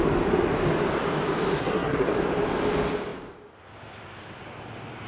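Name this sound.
jet airliner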